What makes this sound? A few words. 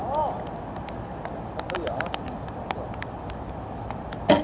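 bow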